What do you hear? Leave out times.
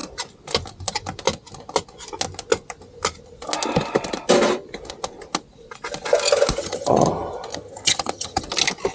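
Firewood burning in a small portable camp stove, crackling with irregular sharp pops and snaps.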